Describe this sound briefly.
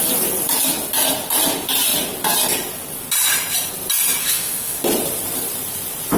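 Metal spatula scraping and knocking against an aluminium wok while eggs are scrambled: a dozen or so irregular clanks and scrapes over a steady frying sizzle.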